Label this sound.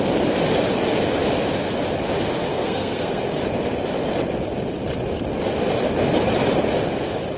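wind noise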